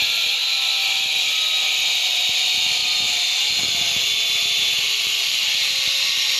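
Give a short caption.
Angle grinder with a diamond blade cutting a ceramic tile.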